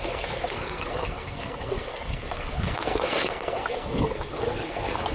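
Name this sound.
water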